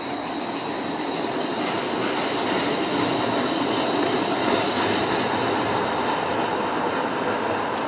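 Low-floor articulated streetcar rounding a tight curve, its steel wheels squealing on the rails in a steady high-pitched tone over the rushing noise of the car running. It grows loudest about midway, then eases off.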